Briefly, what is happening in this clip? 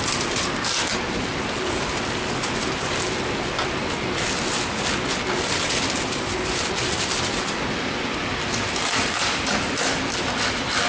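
Plastic cling wrap crinkling and crackling as it is folded and pressed around a sandwich, in two bunches of sharp crackles.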